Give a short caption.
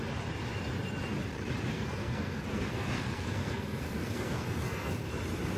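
Freight train of tank cars and wagons rolling past close by: a loud, steady rumble of wheels on rail with clacking over the rail joints and a few brief high wheel squeals.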